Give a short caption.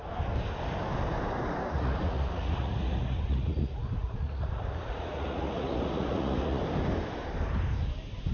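Small waves breaking and washing up on a sandy shore.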